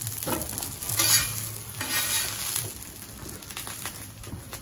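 Blackened salmon fillets sizzling on a flat-top griddle, with a metal spatula scraping the steel as a fillet is lifted off. The sizzle swells a little over a second in and again around two seconds in.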